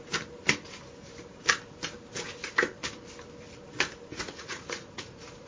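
A deck of tarot cards being shuffled by hand, giving a run of irregular sharp card snaps and slaps, a few each second.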